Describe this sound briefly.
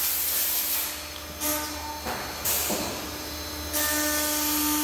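1999 Homag BAZ 20 CNC woodworking machining center running.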